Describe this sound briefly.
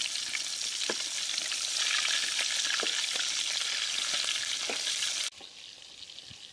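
Pieces of gania fish frying in hot mustard oil in a kadai: a loud, steady sizzle with scattered pops.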